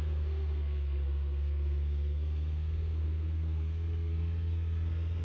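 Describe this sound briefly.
Willys CJ-3B's F-head four-cylinder engine running steadily under load as the Jeep climbs a sandy hill, a deep, even drone. Its tone shifts abruptly a few times.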